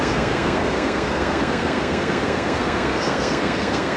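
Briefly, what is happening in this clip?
Ocean waves breaking and washing ashore, a steady, unbroken rush of surf noise.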